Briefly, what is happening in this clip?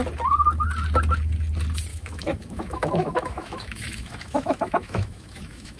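Backyard hens clucking softly.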